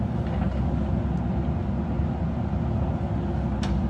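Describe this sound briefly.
JCB backhoe loader's diesel engine running steadily under load while the backhoe arm digs, with a few sharp knocks from the arm and bucket.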